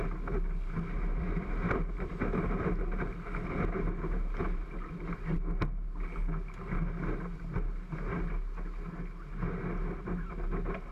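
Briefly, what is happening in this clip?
Water rushing along the hull of a Cherub 12 ft skiff sailing fast downwind, mixed with wind buffeting the camera microphone. A steady, muffled rush with a low rumble, swelling and easing a little.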